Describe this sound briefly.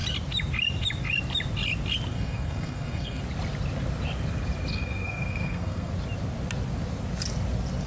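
Outdoor rural ambience: birds chirping now and then.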